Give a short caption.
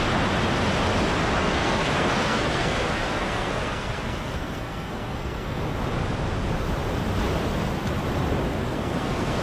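Rough surf breaking and churning around the jetty pilings, mixed with wind buffeting the microphone.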